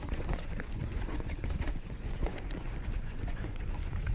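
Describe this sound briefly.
Mountain bike descending a dirt singletrack at speed: steady wind rush on the chest-mounted camera's microphone, tyres rolling over the dirt, and frequent knocks and rattles from the bike over bumps and roots.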